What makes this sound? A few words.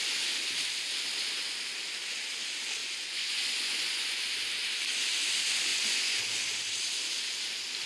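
waves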